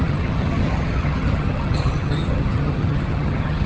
YiTong Park, Taipei - Sitting in the park
Children and adults, Environmental sounds, Motorcycle sound, Traffic Sound, Binaural recordings, Zoom H4n+ Soundman OKM II
Taipei City, Taiwan